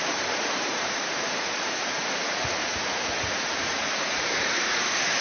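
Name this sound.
waterfall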